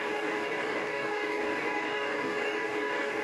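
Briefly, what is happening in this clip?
Massey Ferguson tractor's diesel engine idling steadily, heard from inside the cab while the tractor stands still.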